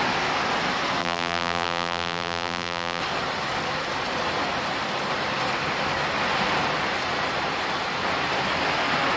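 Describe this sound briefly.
Heavy rain pouring down steadily, a dense even hiss that swells and eases slightly.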